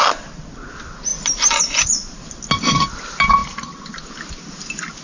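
A few sharp metallic clinks, ringing briefly, of spoons and utensils against metal plates and cooking pots. High bird chirps come about one and a half seconds in.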